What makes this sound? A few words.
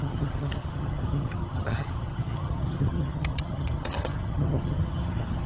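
bicycle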